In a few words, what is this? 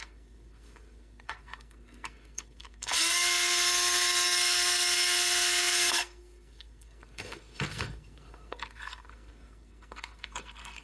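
cordless drill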